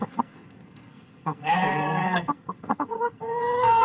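A chicken gives one loud, drawn-out squawk lasting under a second, followed by a few short clucks. Near the end a different, steady held tone begins.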